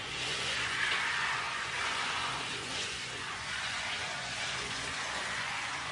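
Handheld shower head spraying water onto a small dog's coat and into a bathtub: a steady hiss of running water.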